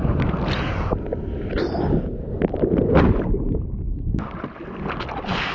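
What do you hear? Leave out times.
Breaking-wave white water rushing and splashing over an action camera mounted on a surfboard, with wind buffeting the microphone.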